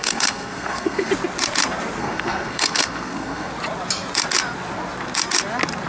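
Single-lens reflex camera shutters firing five times, about one frame every second or so. Each shot is a quick double click.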